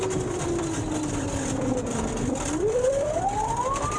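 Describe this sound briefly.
Windmilling propeller and electric motor of a Phoenix Air electric motorglider giving a whine that falls slowly in pitch as the aircraft slows.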